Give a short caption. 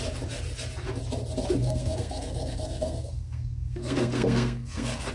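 Spokeshave blade honed on sandpaper on a wooden workbench.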